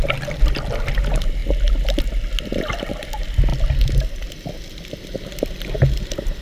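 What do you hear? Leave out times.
Muffled underwater water noise from a snorkeling action camera.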